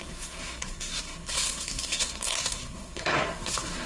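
Kraft paper crinkling in a few short, irregular rustles as it is handled.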